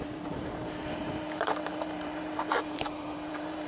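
A plastic deck hatch being handled and set into its cut opening: a few sharp clicks and knocks over a steady faint hum.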